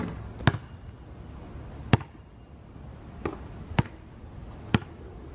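Basketball bouncing on an outdoor asphalt court: about six single sharp bounces, irregularly spaced roughly a second apart, with a duller knock just after the start.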